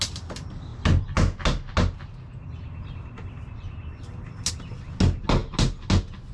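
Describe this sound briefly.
Hammer driving nails into a wall: three bursts of about five quick strikes each, with scattered single knocks and clatter in between.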